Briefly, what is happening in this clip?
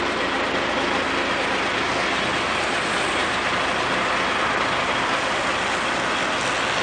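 GAZ-3309 garbage truck's diesel engine running at a steady idle, an even close hum.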